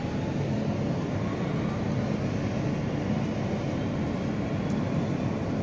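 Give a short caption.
Subway train running through a tunnel, heard from inside the car: a steady rumble with a faint whine rising in pitch.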